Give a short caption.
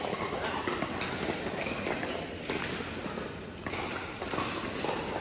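Indoor pickleball hall between points: a few scattered sharp pops of paddles hitting balls on neighbouring courts, over a steady echoing hall noise.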